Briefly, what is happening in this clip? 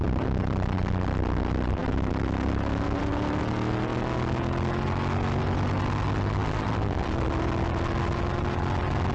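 1984 XD Group C Ford Falcon's V8 racing under hard throttle, heard from its front bumper: the engine pitch climbs in four long pulls through the gears, over loud wind and road noise.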